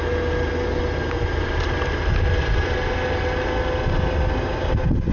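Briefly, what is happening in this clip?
Distant engine of a self-propelled field sprayer running steadily as it drives across the field.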